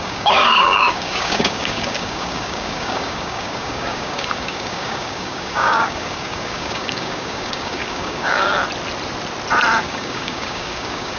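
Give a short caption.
Short, hoarse croaking calls from the wading birds of a mixed flock of egrets and white ibises, about five of them spread out with long gaps.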